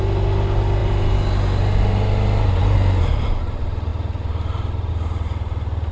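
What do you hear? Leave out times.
Motorcycle engine running as the bike rolls slowly.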